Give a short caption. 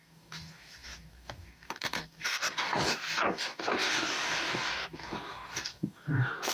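Soft paper rustling and scraping as a sketchbook's page is turned and the book is shifted, with a few light clicks.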